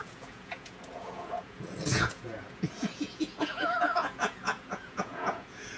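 Yellow-naped Amazon parrot bathing in a cup of water, splashing and flapping its wet wings: a loud rush about two seconds in, then a run of quick sharp flaps and splashes, three or four a second. A wavering voice-like sound rises over the flaps near the middle.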